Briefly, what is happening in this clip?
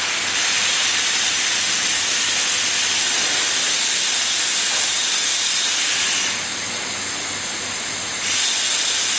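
Steam hissing out of a Victorian 25 hp mill steam engine as it is started up and a handwheel valve is turned.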